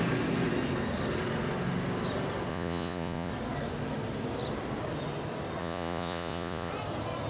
Santiago de Cuba, calle cerca del carpintero